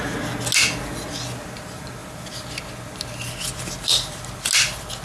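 Artisan Cutlery Zumwalt flipper knife clicking as its blade is flipped open and snapped shut: three sharp metallic clicks, one about half a second in and two close together near the end.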